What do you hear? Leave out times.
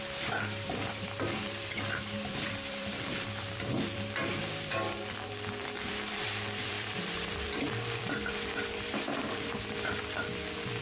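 Minced meat and garlic sizzling in hot oil in a wok, with a metal spatula scraping and clicking against the pan as it is stirred.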